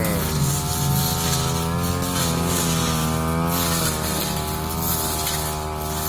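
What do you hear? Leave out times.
Backpack brush cutter's small petrol engine running throughout, its pitch rising and falling again and again as the blade is swung through grass and ferns, with frequent sharp ticks.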